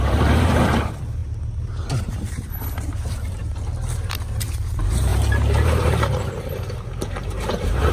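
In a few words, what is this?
jeep engine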